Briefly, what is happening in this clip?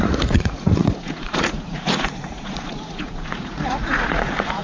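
Footsteps on the loose stones of a dry riverbed.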